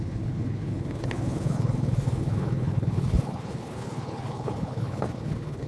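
A motor's steady low hum, its lowest part dropping away suddenly about three seconds in, with a single sharp click near the end.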